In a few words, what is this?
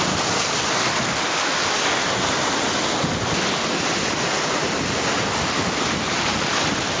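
surf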